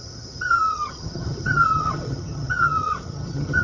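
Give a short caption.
A bird calling.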